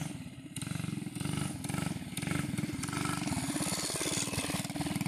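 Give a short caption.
Doodlebug mini bike's small single-cylinder engine running as the bike is ridden around, the engine note rising and falling with the throttle.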